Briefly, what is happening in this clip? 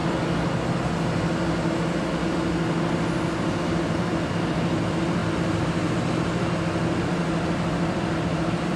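Truck engine running with the hydraulic system of a Hi Ranger 5TC-55 aerial lift working the boom.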